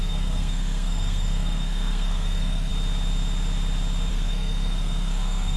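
Washing machine running in the background: a steady, unchanging low hum, with a faint high whine above it.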